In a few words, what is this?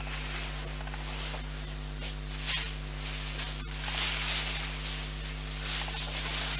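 plastic bag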